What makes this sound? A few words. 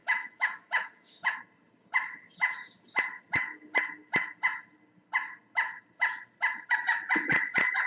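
animal call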